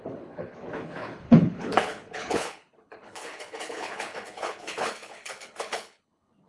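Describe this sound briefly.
Kitchen utensils and pots clattering and knocking together as someone rummages through a kitchen cupboard.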